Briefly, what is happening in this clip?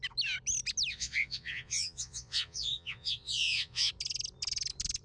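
Female oriental magpie-robin singing in quick whistled phrases.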